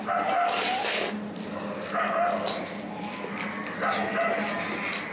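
Eating with the hands: fingers mixing rice and chicken curry on a steel plate, then chewing and sucking on a piece of chicken, with a loud wet slurp about a second in. A few brief high-pitched whines are heard three times.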